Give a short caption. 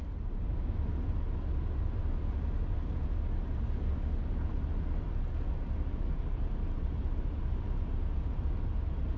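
Steady low rumble of a moving vehicle, unbroken throughout.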